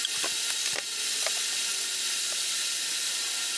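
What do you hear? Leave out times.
Steady background hiss, with a few light clicks and taps of metal tools being handled.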